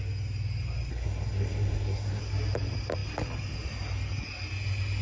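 1987 GMC General truck's engine idling with a steady low hum, and three sharp knocks close together near the middle.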